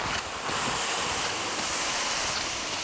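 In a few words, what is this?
snowshoe footsteps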